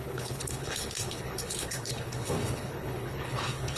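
Hands handling cardstock pieces and small craft tools on a cutting mat: a run of light clicks, taps and rustles, the sharpest about a second in.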